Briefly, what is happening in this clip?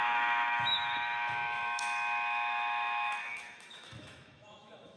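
Sneakers squeaking and a basketball bouncing on a hardwood gym floor, with players calling out.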